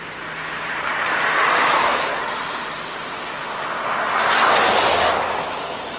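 Two road vehicles passing one after another, each a swell of tyre hiss on wet pavement that rises and fades over about two seconds, the first peaking about two seconds in and the second about five seconds in.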